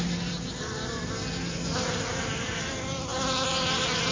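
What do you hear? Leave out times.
Honeybees buzzing in flight close by.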